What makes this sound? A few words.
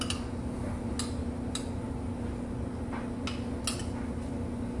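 spoon and bowl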